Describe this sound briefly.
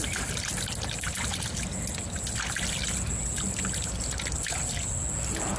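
Rural outdoor ambience by a canal.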